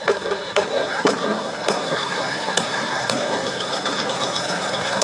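A series of sharp knocks, about half a second apart at first and then more sparsely, over a steady outdoor background. A faint, rapid, high ticking sets in during the second half.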